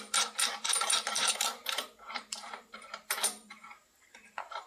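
Steel flange nuts and washers being threaded by hand onto the hold-down studs of a machine vise: light, irregular metallic clicks and ticks that thin out after about three and a half seconds.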